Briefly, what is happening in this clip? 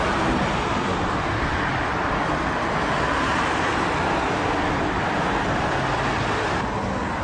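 Steady road traffic noise.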